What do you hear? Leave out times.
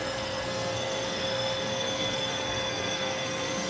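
DeWalt router on a small 3040 CNC running and cutting 3/4-inch plywood, mixed with a shop vacuum pulling the chips through the dust shoe.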